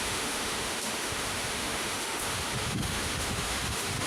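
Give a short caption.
Steady rain falling on wet pavement and parked cars, with scattered sharp drip ticks.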